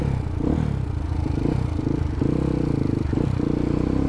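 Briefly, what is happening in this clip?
Yamaha WR155R's single-cylinder four-stroke engine, heard from the rider's helmet while riding, revving up and easing off so that its pitch rises and falls several times.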